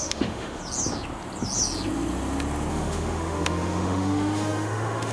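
Songbirds chirping, a short downward-sliding call repeated about once a second, over outdoor ambience; from about two seconds in a steady low drone, like a distant engine, joins and holds.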